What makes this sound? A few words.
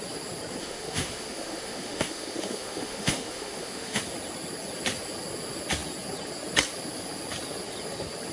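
insects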